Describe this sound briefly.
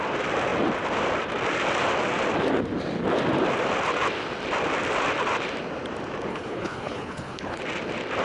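Wind rushing over the microphone of a camera on a moving mountain bike, mixed with tyre noise on the trail and small clicks and rattles from the bike.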